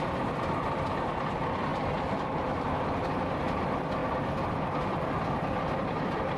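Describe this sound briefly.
Small steam engine running steadily, driving belt-driven sawmill machinery, with a hiss of escaping steam over a fast, even mechanical clatter and a steady hum.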